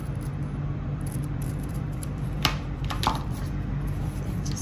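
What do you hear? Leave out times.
Fiskars scissors snipping grosgrain ribbon, trimming the bow's edge.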